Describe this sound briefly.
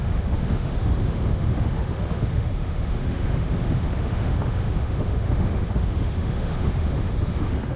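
Wind rushing over the microphone of a paraglider pilot's camera in flight: a steady low rumble.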